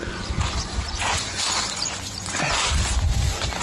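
Handling and rummaging at a bicycle's top-tube frame bag: scattered sharp clicks and knocks with rustling and a low rumble about three seconds in.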